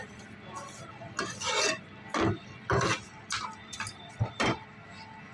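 Steel spoon stirring and scraping grated bottle gourd cooking down with sugar in a pan, in a string of irregular short scrapes against the pan.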